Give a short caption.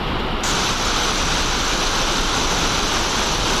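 A waterfall in full flow, water crashing steadily down rock steps.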